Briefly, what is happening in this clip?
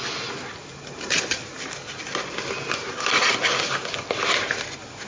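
Stiff cardstock and vellum pages of a handmade journal being turned and folded open by hand.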